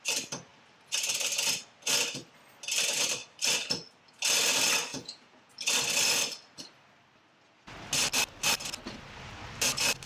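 Ratcheting mechanism clicking in repeated strokes, about one a second, then shorter, quicker clicks in the last few seconds.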